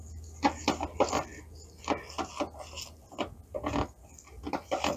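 Irregular rubbing, rustling and small knocks from hands working a greasy rag over the frame of an off-road vehicle's door, over a steady low hum.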